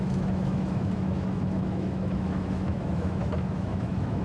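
Escalator running: a steady mechanical hum with a constant low tone under a general station din, with a couple of faint clicks about three and a half seconds in.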